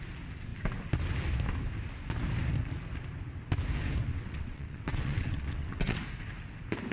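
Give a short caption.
Aerial firework shells from an Itria Fireworks display bursting in rapid succession, with a crackling hiss under the reports.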